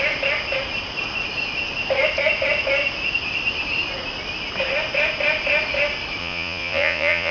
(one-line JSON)
{"title": "TaoMi Li., 綠屋民宿桃米里 - Late at night", "date": "2015-04-28 23:22:00", "description": "Frogs chirping, at the Hostel, Sound of insects, Late at night, In the parking lot\nZoom H2n MS+XY", "latitude": "23.94", "longitude": "120.92", "altitude": "503", "timezone": "Asia/Taipei"}